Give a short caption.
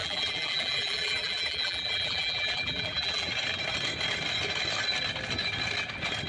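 Antique hand-cranked cider-press apple grinder turning steadily, its gears and cutting drum rattling and crunching as pear apples are fed into the hopper. A steady mechanical drone runs behind it.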